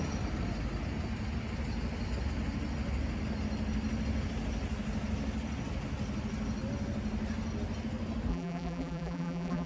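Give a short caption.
Steady street traffic rumble from lorries and cars.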